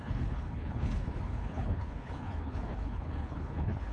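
Steady low rumble of a car's tyres and engine while driving, heard from inside the cabin.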